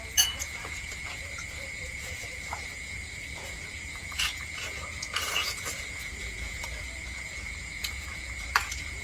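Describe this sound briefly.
A steady, high-pitched insect drone that holds one pitch throughout, with a few sharp clicks and knocks scattered through it.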